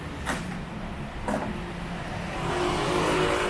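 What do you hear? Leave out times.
Street traffic: a vehicle engine hums low.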